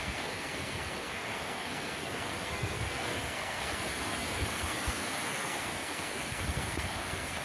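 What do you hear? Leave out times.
Steady rain hiss during a windy monsoon storm.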